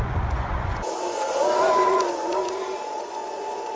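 A faint, distant engine drone with a slightly wavering pitch, over a low background rumble that drops away about a second in.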